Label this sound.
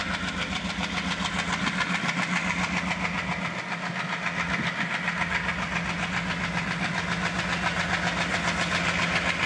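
diesel locomotive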